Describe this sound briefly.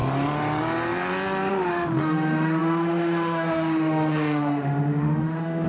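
Several naturally aspirated Japanese four-cylinder car engines running hard at high revs, their pitch rising and falling as the cars drive on dirt.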